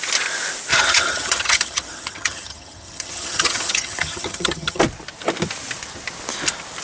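Scattered clicks and rustling of handling inside a car cabin, with one sharp knock about four and a half seconds in followed by a few lighter taps.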